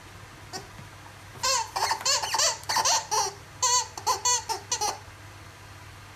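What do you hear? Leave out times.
Squeaky bird toy squeaked over and over as a blue-and-gold macaw bites and squeezes it in its beak.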